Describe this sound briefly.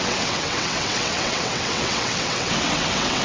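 Small waterfall pouring through a rock opening into a churning pool.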